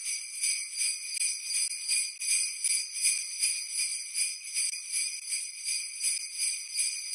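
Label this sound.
sleigh bells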